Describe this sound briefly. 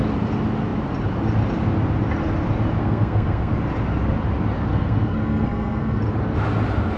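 Low steady drone of sustained tones throughout.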